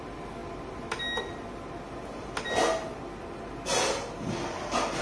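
Honeywell HCE322V ceramic tower heater running with a faint steady hum, its control panel beeping twice, about a second and a half apart, as the settings are changed. Several short rushing noises come in the second half.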